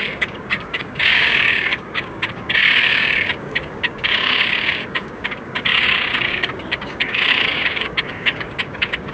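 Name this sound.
grebe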